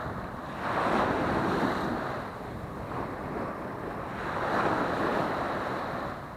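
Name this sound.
waves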